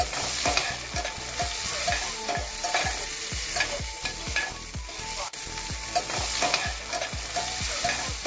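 Diced red bell pepper and garlic sizzling in hot oil in a stainless steel frying pan, with a regular low thud about three times a second underneath; the sizzle thins near the end.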